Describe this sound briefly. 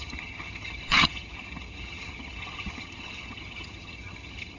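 Someone crawling through shallow muddy water under a cargo net: low sloshing and splashing of water.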